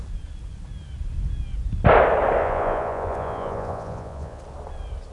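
A single distant gunshot about one and a half seconds in, its report rolling away in a long echo that fades over the next few seconds.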